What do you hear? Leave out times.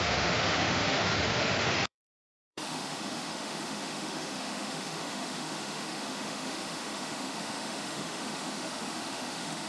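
Water pouring over a river weir: a steady, dense rush of falling white water.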